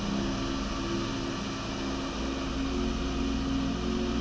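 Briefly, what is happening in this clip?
Heavy demolition machinery at work.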